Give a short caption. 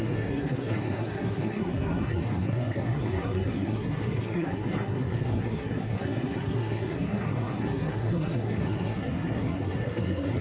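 Inside the cabin of an Avro RJ100, its four Honeywell LF507 turbofan engines run at low taxi power as the jet turns onto the runway: a steady hum with a couple of low droning tones.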